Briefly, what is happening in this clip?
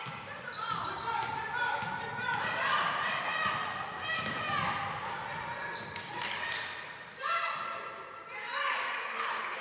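Live game sound of a basketball game in a gymnasium: players, coaches and spectators shouting and calling out almost without pause, with the basketball bouncing on the hardwood court as it is dribbled.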